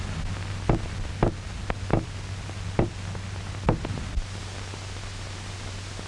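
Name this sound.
knocking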